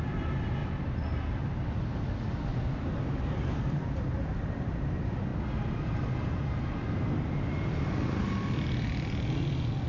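Motorcycle riding through city traffic: the bike's engine running steadily under wind and road noise. A vehicle horn beeps briefly near the end.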